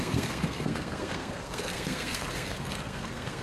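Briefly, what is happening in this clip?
Wind gusting on a phone microphone over water lapping.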